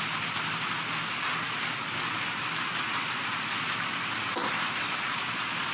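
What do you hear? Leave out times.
Steady rain hiss.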